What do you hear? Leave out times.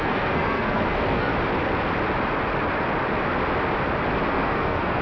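Loud, steady rush of air over the onboard camera of an electric box-wing FPV airplane in flight, with a faint steady whine from its rear-mounted electric motor and propeller.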